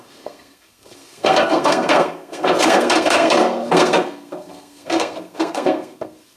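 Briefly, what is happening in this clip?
Garden tractor fender being set on the frame and worked into place: scattered knocks.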